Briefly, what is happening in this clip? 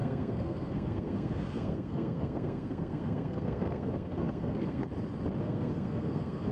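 Wind buffeting the microphone on a moving Honda scooter, over the steady low running of its engine and tyres on the road.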